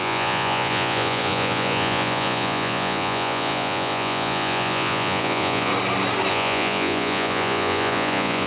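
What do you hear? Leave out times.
Kenmore upright vacuum cleaner running on carpet: a steady motor hum under the hiss of suction.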